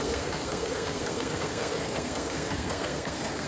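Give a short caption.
Five-colour Heidelberg Speedmaster SM 52 sheetfed offset press running: a steady, fast mechanical clatter with a constant hiss.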